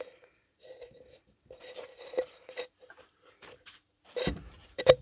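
Fluorescent tube light fitting humming steadily, heard in snatches among rustling handling noise. A few sharp clicks about four and a half seconds in are the loudest sounds, as a hand with a cable reaches up to the fitting.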